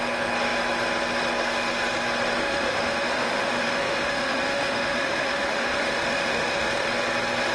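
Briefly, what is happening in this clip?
Grizzly G4003G geared-head metal lathe switched on and running steadily, with a constant gear whine, while a carbide insert tool takes a light 0.004-inch turning pass on the bolt's shank.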